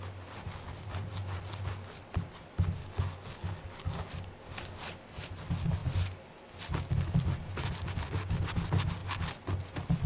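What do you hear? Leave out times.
Very long pointed nails scratching and rubbing through hair in a scalp massage, close to the microphone.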